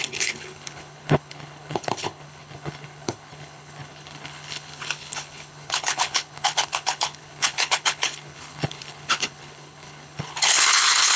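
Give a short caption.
A Milky Way bar's plastic wrapper being torn open and crinkled by hand, in runs of crackling and rustling over the first two-thirds.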